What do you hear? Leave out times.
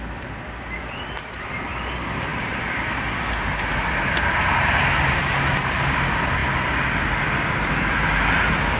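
Honeybee colony, a newly hived swarm, humming inside the hive as it clusters on fresh natural comb.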